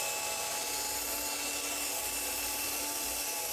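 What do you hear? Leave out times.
Light knocks and clicks of wood being handled.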